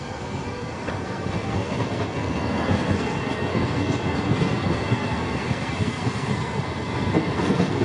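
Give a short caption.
Locomotive-hauled regional passenger train at a station.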